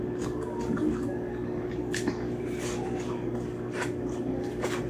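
Wet mouth smacks and chewing while eating rice and pork humba by hand: irregular short clicks and squelches over a steady low hum.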